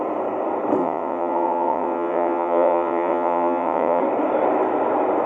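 Volvo FE kerbsider bin lorry's diesel engine running steadily as the lorry manoeuvres backwards, with one short beep from its reversing alarm about one and a half seconds in.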